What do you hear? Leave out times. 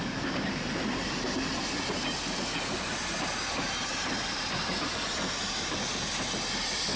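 Steam locomotive pulling away.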